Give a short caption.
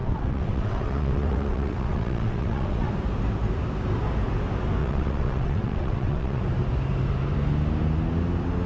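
Busy city street traffic: a steady rumble of passing cars and scooters.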